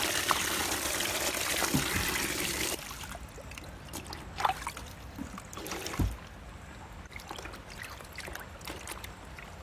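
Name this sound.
water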